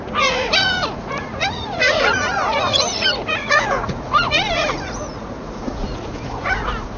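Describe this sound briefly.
A flock of herring gulls calling over and over, with many overlapping squawking and laughing calls.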